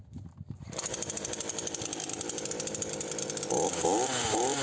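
Titan TTL759CHN 40cc two-stroke petrol chainsaw starting about half a second in and running, already warm from a minute's earlier run, so it catches on half a pull. Its revs rise and fall a few times near the end.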